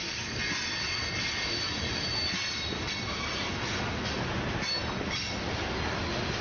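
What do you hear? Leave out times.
Loaded coal hopper cars rolling past on the rails: a steady rumble and rattle of wheels, with high-pitched wheel squeals that come and go several times.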